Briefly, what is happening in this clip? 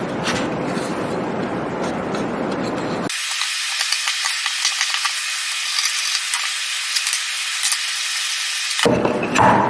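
Wood chisel cleaning out a half-lap joint.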